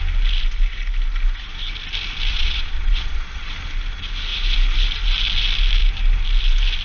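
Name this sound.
mountain bike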